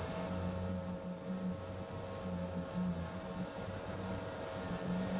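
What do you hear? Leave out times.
Random orbital sander running with a steady high whine as it sands the clear coat on a car's front fender, its low hum wavering as it is pressed and moved over the panel.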